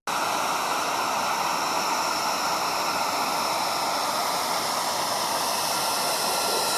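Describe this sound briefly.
An F-22 Raptor's twin Pratt & Whitney F119 afterburning turbofans, loud and steady as the jet flies past, with a high whine over the jet noise.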